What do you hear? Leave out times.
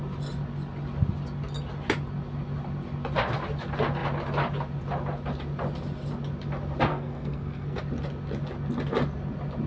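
Cardboard doll box with a plastic window being opened and handled.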